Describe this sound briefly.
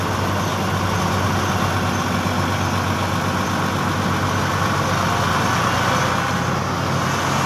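Diesel engines of an asphalt paver and a dump truck running steadily at close range while the truck feeds the paver.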